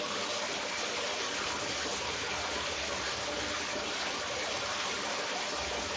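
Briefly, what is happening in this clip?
Aquarium water circulating: a steady, unbroken trickle of running water from the tank's filter or aerator.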